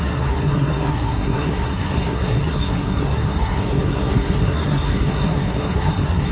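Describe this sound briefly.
Running sound inside a JR West 223 series 2000-subseries intermediate motor car with a Hitachi IGBT VVVF inverter, moving at speed: a steady, loud rumble of wheels on rail and the bogie, with faint steady high whines above it from the drive equipment.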